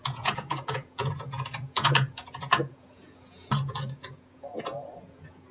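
Computer keyboard typing: a quick run of keystrokes for about three seconds, a short pause, then a few more keystrokes.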